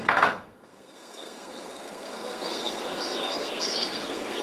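A short burst of noise just after the start, then an outdoor background fading up with small birds chirping, the high quick calls growing from about halfway through.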